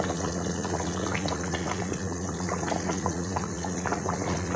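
Fish curry gravy simmering in a pot, bubbling with a steady stream of small pops over a steady low hum.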